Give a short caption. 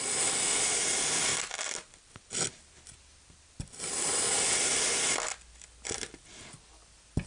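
Plastic knife cutting through packed kinetic sand: about fourteen slow slices, each a gritty, crunchy hiss of the blade pushing through the sand, most ending in a sharp click.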